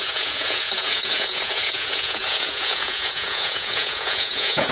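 Food frying in a hot pan, a loud steady sizzle with the scrape of stirring.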